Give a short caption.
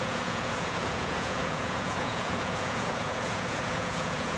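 A loaded log truck running steadily on the road, a loud, even rush of diesel engine and tyre noise with a faint steady hum.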